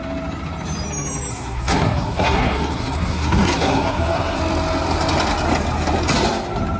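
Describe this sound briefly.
Automated side-loading garbage truck pulling up: its diesel engine builds with a high squeal gliding down.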